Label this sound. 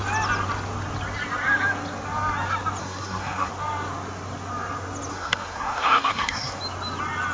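goose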